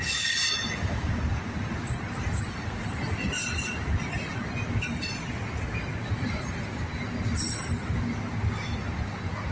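Autorack freight cars rolling past at close range, the wheels on the rails making a steady rumble. Steel wheels squeal high-pitched briefly just after the start, and faintly twice more later.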